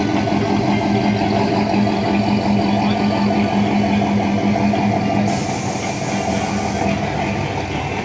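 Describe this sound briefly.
Classic car's engine running at low speed as the car rolls slowly away through the lot.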